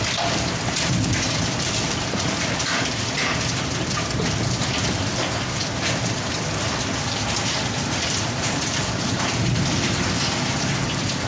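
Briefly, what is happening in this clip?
Hailstorm.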